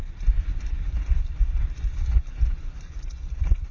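Wind buffeting the camera microphone and a mountain bike rattling as it descends a rough dirt trail, with sharp knocks from bumps, a strong one shortly before the end.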